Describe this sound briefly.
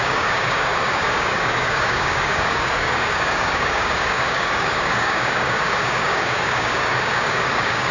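A steady rushing noise with no distinct calls, knocks or other events.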